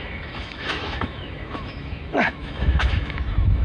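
Movement of a weighted-vest burpee, with a loud short call falling in pitch about two seconds in and a sharp knock half a second later. A low rumble builds near the end.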